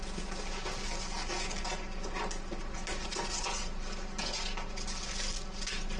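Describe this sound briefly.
Preparing instant noodles.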